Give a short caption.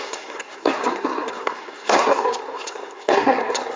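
Tennis balls struck with rackets and bouncing on the court during a baseline rally.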